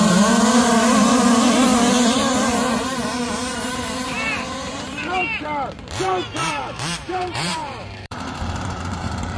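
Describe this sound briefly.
Small two-stroke engines of 1/5-scale gas RC cars revving up and down as they are driven, with a buzzy, rasping note.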